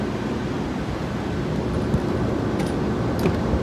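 Steady rushing hum of a running HVAC air handler's blower, with a few light clicks in the second half.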